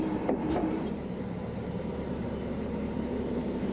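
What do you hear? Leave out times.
Heavy diesel truck engine running steadily under load while a loaded semi-trailer is dragged out of a ditch.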